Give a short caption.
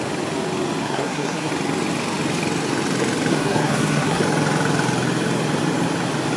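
An engine running steadily.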